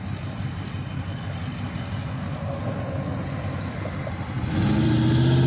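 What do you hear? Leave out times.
Car engines driving out of a car meet.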